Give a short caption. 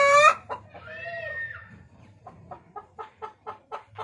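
Flock of chickens clucking in quick runs of pulses.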